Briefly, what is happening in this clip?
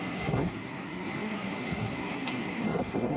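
JCB backhoe loader's diesel engine running, with a thin high whine held throughout.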